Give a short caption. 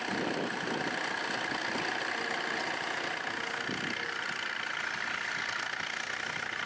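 1939 Allis-Chalmers Model U tractor's four-cylinder engine running steadily under load as it pulls a trailed plough.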